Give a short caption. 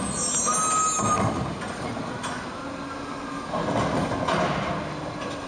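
Peterbilt 320 garbage truck with a Wayne Curbtender body working at the curb. Scattered knocks and bangs come first.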